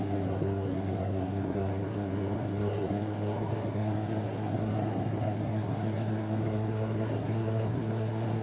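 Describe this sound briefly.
Steady in-flight cabin noise of a Cirrus Vision Jet: its single Williams FJ33 turbofan and the rush of air over the airframe, a constant low hum under a thin whine that drifts slightly in pitch.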